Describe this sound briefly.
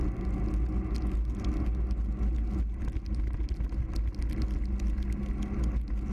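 Wind buffeting the microphone and tyre roar from a mountain bike running fast down a paved road, with a steady low hum and many small rattles and ticks throughout.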